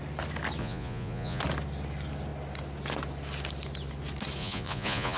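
Scattered light clicks and knocks of hands working at a bee smoker, with a busier run of crackling clicks near the end, over a steady low hum.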